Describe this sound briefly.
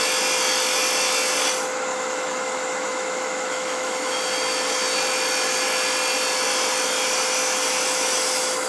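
Wood lathe running with a steady hum while a 3/8-inch spindle gouge cuts a cove in the spinning workpiece.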